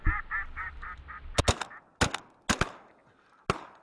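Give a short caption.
Live decoy duck, a hen mallard, quacking in a fast series of about eight quacks, with a loud low thump as it begins.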